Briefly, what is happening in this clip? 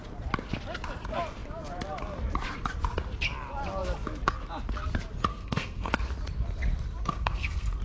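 Pickleball paddles striking the hollow plastic ball during a doubles rally: sharp pops at irregular spacing, some in quick runs as the players trade shots at the net. Voices talk in the background.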